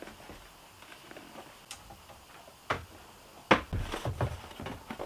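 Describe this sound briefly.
Plastic packaging crinkling and rustling in irregular bursts as a new camping lantern is unwrapped by hand, mixed with small knocks and clicks of handling.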